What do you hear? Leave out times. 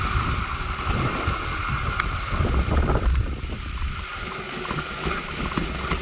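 Mountain bike descending a rough, rocky trail: wind buffeting the camera microphone, tyres rumbling and the bike rattling and clattering over bumps. A high squeal from the bike comes and goes several times.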